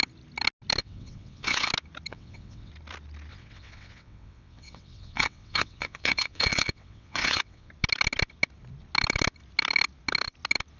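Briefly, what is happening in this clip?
Hammer blows on a quarter seated on a steel ring mandrel, shaping the coin into a ring.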